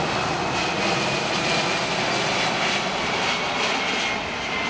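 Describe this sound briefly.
Twin turbofan engines of a Boeing 767-200ER on landing approach passing overhead.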